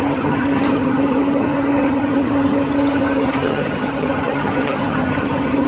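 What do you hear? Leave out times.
Breadcrumb-coated paneer cheese balls deep-frying in hot oil: a steady sizzling and bubbling, over a steady hum, with a few faint clicks.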